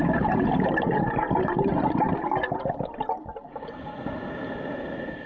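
Scuba diver breathing through a regulator underwater: a long exhale of bubbles rushing and gurgling, then a quieter, steady hissing inhale through the regulator from about three and a half seconds in.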